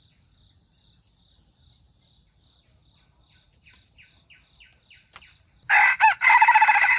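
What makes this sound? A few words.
rooster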